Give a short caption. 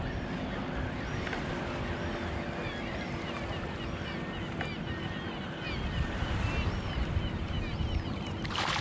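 A hooked summer flounder (fluke) thrashing at the surface of shallow water as it is reeled in to the angler.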